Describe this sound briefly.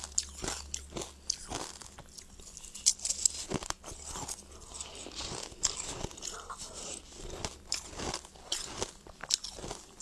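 Close-miked crunching and chewing of mouthfuls of ice, many sharp irregular crunches one after another.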